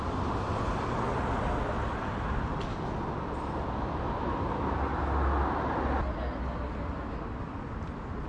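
City street traffic noise: cars passing on the roadway beside the sidewalk, a steady rushing with a low rumble that drops away about six seconds in.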